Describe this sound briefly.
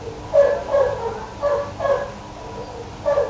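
A dog barking in short, sharp calls, in quick runs of two to four with brief pauses between runs.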